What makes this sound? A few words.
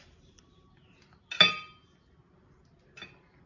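knife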